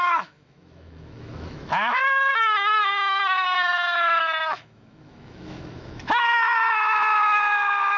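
A voice wailing in long held cries, each three to four seconds long and sliding slowly down in pitch. Each cry breaks off into a short pause with a faint rising rush before the next one starts sharply: one cry ends about half a second in, a full one follows, and another begins near the end.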